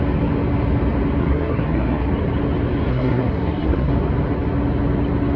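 Steady low rumble with a constant hum from a running motor or machine, unchanging throughout.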